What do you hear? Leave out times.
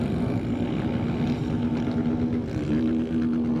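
Motorcycle engines running and revving.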